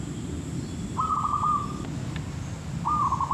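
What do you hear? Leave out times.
Zebra doves cooing.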